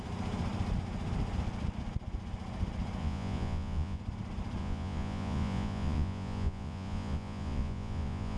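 Driving noise of a 1947 Armstrong Siddeley Hurricane on the road, picked up by a camera mounted low on the car's side: a steady, loud rumble of wind buffeting the microphone mixed with engine and tyre noise.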